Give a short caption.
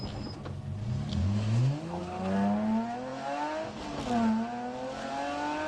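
BMW E30 rally car's engine heard from inside the cockpit at full stage pace, its pitch climbing repeatedly under acceleration and falling away on lifts and gearchanges, with two deep drops as the car slows for corners.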